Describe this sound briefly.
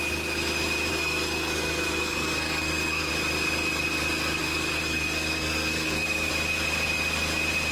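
Cummins QSM11 inline-six turbodiesel running steadily, held at about 1,600 rpm, with a steady high whine over the engine note.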